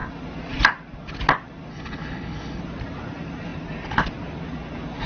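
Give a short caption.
Kitchen knife slicing through raw potato, each cut ending in a sharp knock on a wooden cutting board. There are about nine unevenly spaced strokes over a low steady hum.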